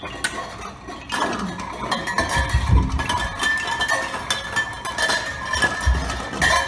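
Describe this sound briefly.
Hanging metal cans, plastic cups and wooden dowels on a PVC-pipe puppy adventure box clattering and clinking as puppies knock into them.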